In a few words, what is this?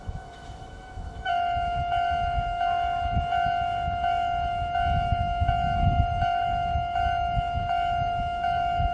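level crossing alarm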